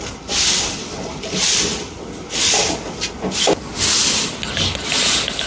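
Long-handled grass broom sweeping a dirt floor, about one swish a second, with a short, sharper knock about three and a half seconds in.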